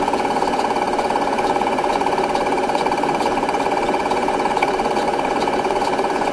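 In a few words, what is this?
film projector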